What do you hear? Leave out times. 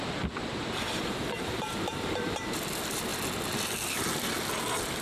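Steady rushing noise, even throughout, with no distinct events.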